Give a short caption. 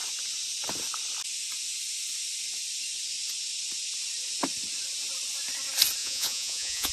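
Steady high-pitched outdoor hiss with scattered sharp clicks and snaps.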